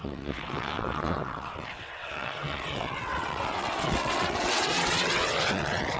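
Turbine engine of a quarter-scale RC F-16 model jet passing close overhead: a steady jet whine that builds to its loudest about four and a half seconds in, with a sweeping pitch as it goes by.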